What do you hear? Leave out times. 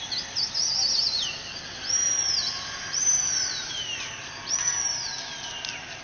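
Black kites calling: a run of high wavering whistles.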